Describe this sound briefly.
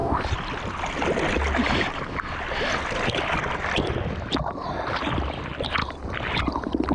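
Water splashing and sloshing against a kitesurf board and a camera just above the waterline, in irregular splashes, with wind rumbling on the microphone.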